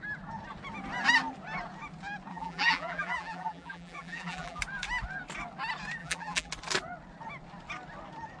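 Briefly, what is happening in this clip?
Snow geese calling as a flock: many short, high yelping calls overlapping one another.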